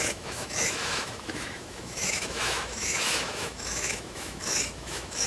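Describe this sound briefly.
Fabric scissors snipping again and again, trimming the seam allowance of the sewn bag's layered exterior and lining fabric.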